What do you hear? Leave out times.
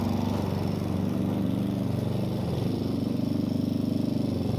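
Yard Force petrol walk-behind lawn mower engine running steadily while cutting long grass, its pitch wavering slightly as it is pushed back and forth.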